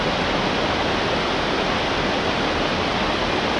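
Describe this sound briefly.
Small cascading waterfall: water rushing steadily over rocks, an even, unbroken sound with no changes.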